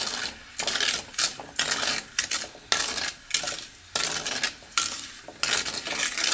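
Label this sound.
ladle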